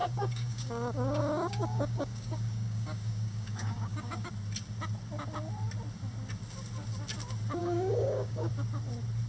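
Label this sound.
chicken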